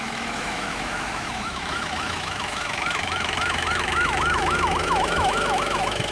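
Police jeep siren in a fast yelp, a wail rising and falling about four times a second that quickens and grows louder, then cuts off about six seconds in. The Mahindra Bolero's engine runs underneath as the jeep pulls up.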